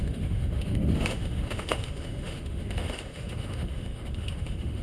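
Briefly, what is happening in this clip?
Downhill mountain bike riding fast down a dirt trail: wind buffeting the microphone, tyres crunching over dirt, and the bike and camera mount rattling and clacking over bumps.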